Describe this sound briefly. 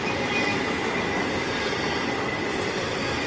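Norfolk Southern double-stack intermodal freight train's well cars rolling past: a steady loud rumble of steel wheels on rail, with short high squeals coming and going.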